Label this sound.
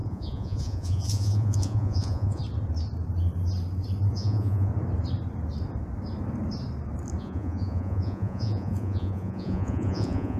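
bird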